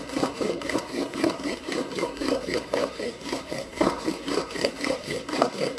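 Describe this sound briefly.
Bow drill worked with long, even strokes: a pine spindle grinding against a pine hearth board, a rhythmic wooden rasping that swells and fades with each pass of the bow. It is the slow, heavy-pressure stage that builds char dust in the notch, with the wood already smoking.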